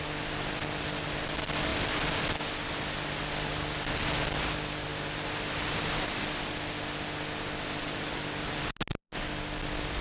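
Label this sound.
radio static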